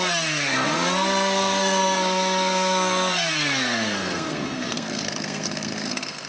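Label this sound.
brush cutter engine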